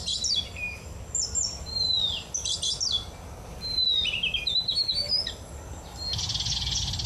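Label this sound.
birds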